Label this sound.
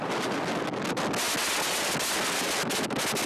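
wind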